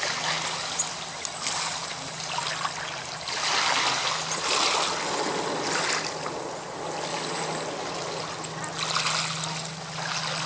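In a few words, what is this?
water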